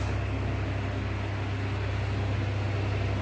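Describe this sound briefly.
Steady low electrical hum over even room noise.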